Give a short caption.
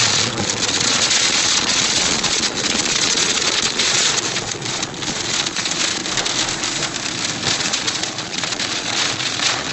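Rain pattering on a moving vehicle's windows and body, a dense steady rush dotted with drop clicks.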